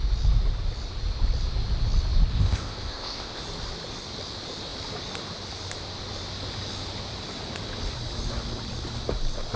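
Wind gusting on the microphone for the first few seconds, then the steady rush of a shallow river flowing, with a few sharp clicks.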